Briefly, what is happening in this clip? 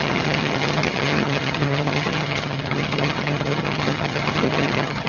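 Rain falling on a car windshield, heard from inside the car: a steady patter of many small drops striking the glass.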